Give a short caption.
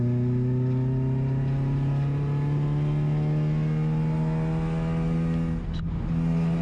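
Supercharged Honda Civic four-cylinder engine under steady acceleration.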